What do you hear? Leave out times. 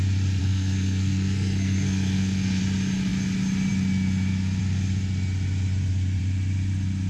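Big Bud four-wheel-drive tractor's large diesel engine running steadily under load while pulling a wide moldboard plow: a deep, even drone that holds at one pitch.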